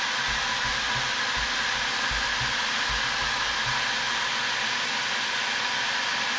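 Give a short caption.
Small electric motor, driven through an ESC, spinning a 3D-printed propeller near full throttle: a loud, steady whir of motor and rushing air.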